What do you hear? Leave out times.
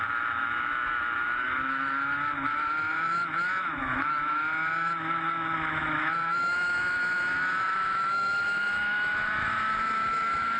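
A 125cc two-stroke TaG kart engine at race pace, its revs dropping under braking into corners and climbing again on the exits several times.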